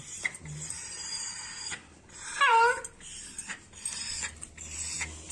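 A dog gives one short, high yelp that falls in pitch about two and a half seconds in, as its infected, inflamed ear is being swabbed clean with cotton. Faint rubbing and rustling of handling go on around it.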